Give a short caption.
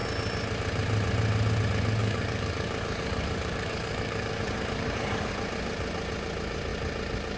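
An engine idling steadily, with a constant hum.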